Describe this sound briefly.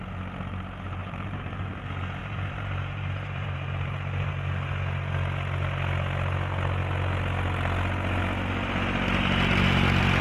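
Ursus C-360-3P tractor's four-cylinder diesel engine running steadily under load while pulling a harrow across dry ground.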